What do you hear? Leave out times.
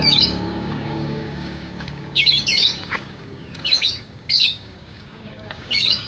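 Small birds chirping.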